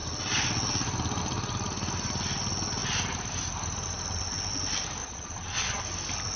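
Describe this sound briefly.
Steady high-pitched trilling of an insect chorus.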